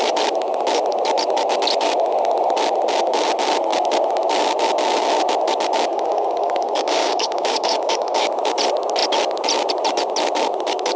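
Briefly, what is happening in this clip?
Steady hiss with a continual fine crackle from the eagle nest camera's outdoor microphone feed.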